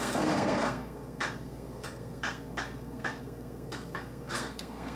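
A soft rustle, then faint irregular light clicks of a small screwdriver driving a screw back into the side of a plastic toy truck cab.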